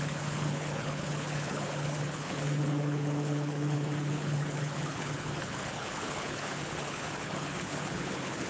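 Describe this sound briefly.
Water pouring steadily over the overflow weir of a waterworks, a loud, even rush.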